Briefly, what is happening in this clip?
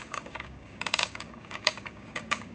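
Hard plastic parts of a Spider-Man dancing robot toy clicking and knocking together as its plastic spider legs are pushed into the sockets on its back: scattered sharp clicks, some in quick clusters.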